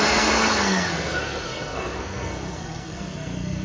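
Yellow DeWalt-branded corded electric hand blower whirring with a high whine that peaks about half a second in, then winds down with a steadily falling pitch as the motor coasts after being switched off.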